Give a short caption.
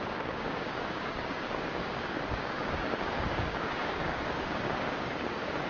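Heavy rain pouring down, a dense steady hiss of rain on the road, roofs and vegetation.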